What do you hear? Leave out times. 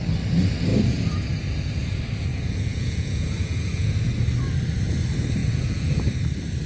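Steady low rumble of off-road rig engines running.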